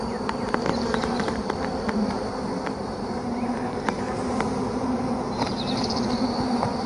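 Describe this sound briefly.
Honeybee colony buzzing in an opened hive: a steady, low hum.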